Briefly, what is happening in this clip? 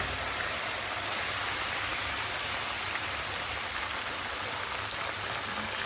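Sugar-coated sweet potato chunks deep-frying in hot oil: a steady sizzle that eases slightly over time, with scattered small clicks and crackles.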